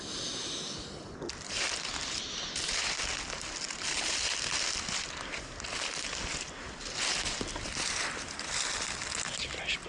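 Footsteps shuffling and crunching through dry fallen oak leaves, an uneven run of rustling and crackling with a few sharp snaps, the loudest about seven and a half seconds in.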